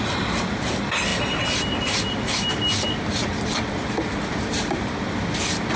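Kitchen knife blade scraped in repeated strokes along the skin of blanched eels on a cutting board, taking off the slime. A sharp tap about half a second in is followed by a faint high ring lasting a couple of seconds.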